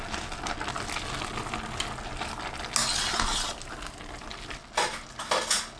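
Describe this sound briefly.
A spoon stirring chopped mustard greens in a stainless steel pressure cooker, with steady scraping and clinking against the pot.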